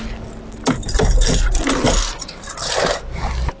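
A bunch of car keys jangling at the ignition, a handful of light metallic clinks. A low rumble sits underneath and stops shortly before the end.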